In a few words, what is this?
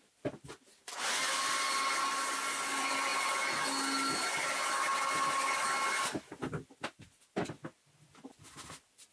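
vacuum cleaner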